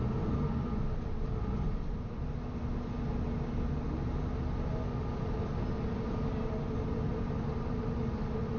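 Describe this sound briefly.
City transit bus running, heard from inside the cabin.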